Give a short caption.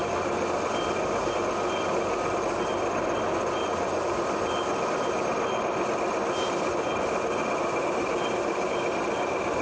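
Horizontal milling machine cutting the T-slot of a stamping-press base plate: steady machining noise of the cutter in the metal over the spindle's drive, with a high ringing tone.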